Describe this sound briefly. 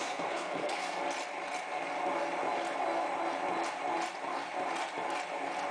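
Handheld immersion blender running steadily in a glass measuring cup, emulsifying soy milk as oil is drizzled in for eggless mayonnaise. Scattered sharp clicks sound over the motor's steady whine.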